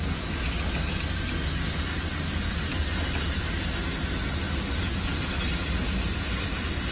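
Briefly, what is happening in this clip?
Steady heavy rumble of a Mount Washington Cog Railway steam train moving on its rack track, heard from inside the wooden passenger coach.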